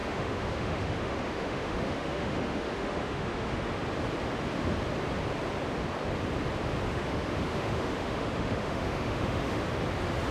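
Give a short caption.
Steady wash of ocean surf breaking, an even noise with a slowly swelling low rumble.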